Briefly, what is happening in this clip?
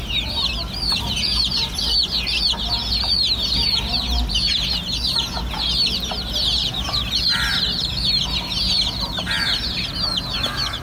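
A brood of Aseel chicks peeping without pause, a dense stream of short, high chirps, with a few low clucks from the mother hen among them.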